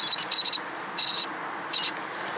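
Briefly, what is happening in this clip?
Image stabilizer of a Canon EF-S 18-135mm IS STM lens whining through the camera's built-in microphone.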